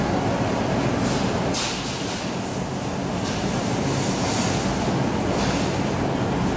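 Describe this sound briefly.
Steady hum and hiss of supermarket background machinery, with a few short rustles and clicks scattered through.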